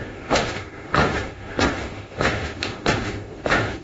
Sound effects > Human sounds and actions
Climbing the stairs
Mobile recording of footsteps on stairs
campus-upf, Stairs, Step